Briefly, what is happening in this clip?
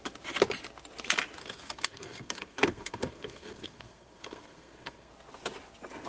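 Irregular plastic clicks, snaps and crinkling of a 2004 Volvo XC90's gear shifter boot and console trim being pried and worked loose by hand.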